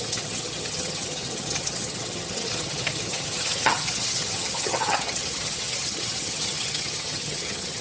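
Sliced onions sizzling in hot oil in a non-stick kadai, stirred with a wooden spatula, with a few scrapes of the spatula against the pan about three and a half and four and a half seconds in.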